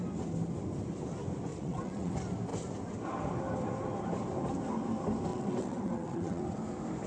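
Small ride-on train rolling along its narrow-gauge track, heard from aboard an open passenger coach: a steady rumble with repeated clicks from the wheels over the rails.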